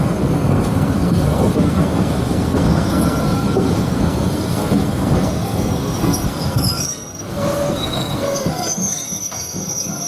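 Railway carriage wheels rumbling over the track as the train runs slowly into the station. In the last few seconds high-pitched wheel and brake squeal sets in as it slows to a stop.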